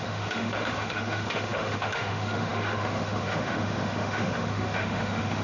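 Crawler excavator's diesel engine running steadily under work, with scattered sharp knocks and clanks in the first half as the machine digs and swings its loaded bucket.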